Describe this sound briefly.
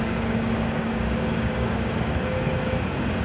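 Heavy diesel machinery, the Volvo EC300 excavator, running steadily with a constant hum.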